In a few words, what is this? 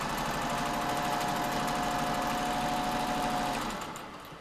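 sewing machine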